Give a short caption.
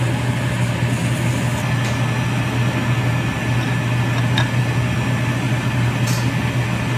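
Steady hum and hiss of operating-room equipment, with a faint high steady tone and a few light instrument ticks.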